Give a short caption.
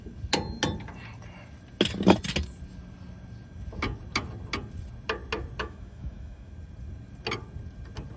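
Socket ratchet clicking in short, irregular strokes with metal clinks, tightening a fastener on a newly fitted power steering box.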